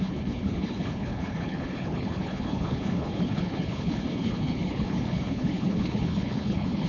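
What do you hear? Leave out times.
Freight cars of a long freight train rolling past, a steady rumble of steel wheels on the rails.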